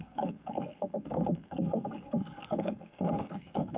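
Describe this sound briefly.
Water splashing and slapping around a sit-on-top kayak as it is paddled through choppy water: a steady run of irregular splashes and knocks from the paddle strokes and small waves hitting the hull.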